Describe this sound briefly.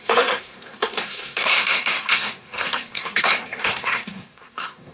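Clicks, knocks and rattles as a scroll saw blade is threaded through a drilled hole in a wooden panel and clamped in its holder.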